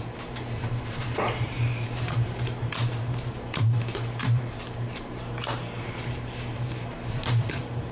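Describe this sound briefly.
A stack of 2017 Panini Contenders football trading cards being flipped through by hand.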